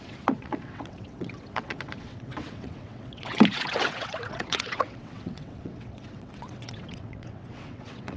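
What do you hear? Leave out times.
A small striped bass splashing and thrashing in the water at the side of a canoe as it is held by the lure.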